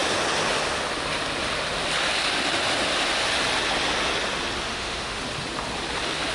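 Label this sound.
sea waves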